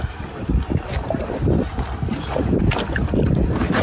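Wind gusting on the microphone, coming in irregular low surges, with sea water slapping against the side of an inflatable boat.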